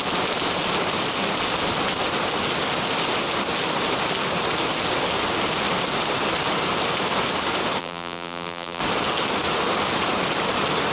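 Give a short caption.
Steady, even hiss of heavy falling water, like a constant downpour.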